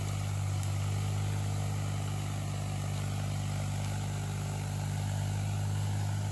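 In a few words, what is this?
tractor engine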